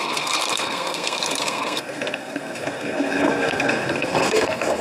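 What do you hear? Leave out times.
A jumble of clicks and knocks.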